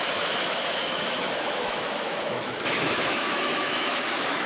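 Ride-on miniature railway train with a BR Class 31-outline locomotive running past close by: a steady, loud rolling rush of wheels on rails. The sound shifts abruptly about three seconds in.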